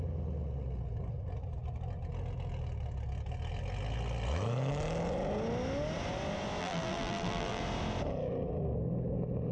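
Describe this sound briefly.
Camaro's LS V8 with a Texas Speed stage 1 VVT cam, running on the road.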